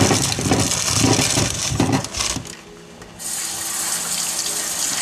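Small potatoes tumbling out of a mesh bag into a plastic colander in an irregular clatter. After a short lull about two and a half seconds in, a tap runs in a steady hiss, as for rinsing them.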